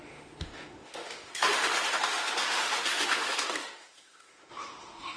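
Water pouring and splashing into a basin, loud for about two seconds and then dying away.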